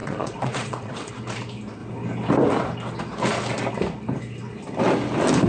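Handling of a large cardboard box: a sharp knock about two and a half seconds in, and a short scraping rustle of fingers on the box edge near the end.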